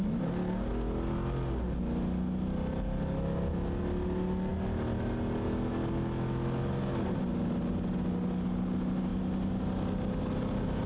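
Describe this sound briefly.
The Jeep Grand Cherokee's 4.7-litre V8, just fitted with an ATI Super Damper and a 25% underdrive pulley, heard from inside the cabin on a test drive. It rises in pitch as it accelerates, drops back at the upshifts, and runs steady at cruise in between.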